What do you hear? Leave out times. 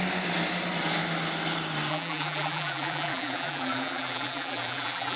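Turbocharged diesel engine of a Ford Pro Farm pulling tractor running at full power under heavy load as it drags the weight sled. Its pitch sinks slowly as the pull goes on, with a thin high whistle above it.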